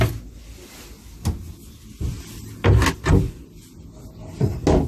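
Caravan cupboard and wardrobe doors being opened and shut: a series of about six knocks and clunks, the loudest right at the start, around three seconds in and about five seconds in.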